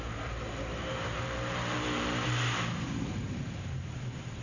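An engine running, growing louder and sliding lower in pitch to a peak just before three seconds in, then dropping away, over a steady low hum.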